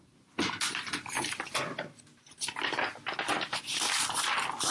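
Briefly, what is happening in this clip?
Pages of a large picture book being handled and turned.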